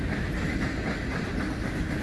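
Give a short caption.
Freight train cars, covered hoppers and boxcars, rolling past: a steady rumble and clatter of steel wheels on the rails.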